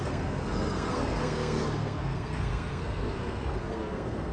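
Street traffic: vehicles running along a busy road with a steady low rumble, an engine note passing about half a second in.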